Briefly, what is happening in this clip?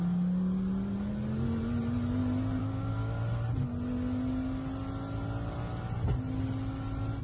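Twin-turbo Dodge Viper V10 at full throttle, its pitch climbing and dropping back with each upshift as it accelerates hard.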